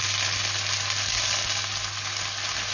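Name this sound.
frying vegetables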